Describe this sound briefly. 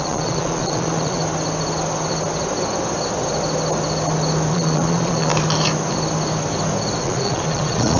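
Steady chorus of crickets and other insects.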